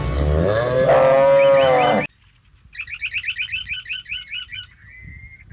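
A cow mooing: one long moo that cuts off abruptly about two seconds in. It is followed by a quick run of high chirps and thin whistling tones that glide downward near the end.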